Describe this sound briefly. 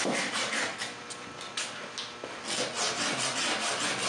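Sandpaper rubbing around the cut end of a copper water pipe, deburring it so a compression fitting will seat properly.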